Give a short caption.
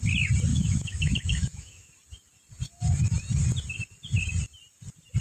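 Birds chirping and calling in short scattered bursts.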